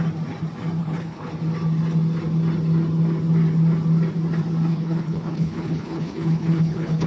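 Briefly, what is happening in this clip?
Double-knife-roll Dutch beater for paper pulp running: a loud, steady machine hum from its electric motors and knife rolls, over the wash of pulp slurry churning round the trough.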